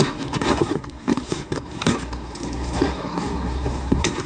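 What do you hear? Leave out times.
Hands handling a cardboard shipping box, fingers tapping and pulling at its top flap: a run of short sharp clicks, knocks and scrapes over a low hum.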